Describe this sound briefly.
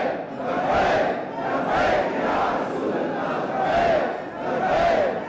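A large crowd of men chanting loudly together in rhythm.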